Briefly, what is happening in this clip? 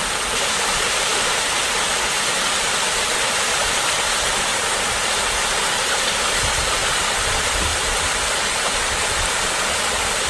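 Small mountain stream rushing and splashing over rocks in a steady wash of water noise.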